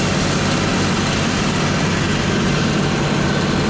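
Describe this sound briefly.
A diesel engine running steadily at an even speed throughout.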